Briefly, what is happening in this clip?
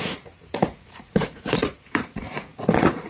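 Cardboard box being handled and its top flap opened: irregular rustles, scrapes and taps of cardboard, with a few sharper knocks.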